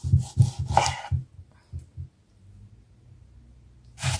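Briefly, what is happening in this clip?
Chef's knife slicing a tomato into rounds on a wooden cutting board.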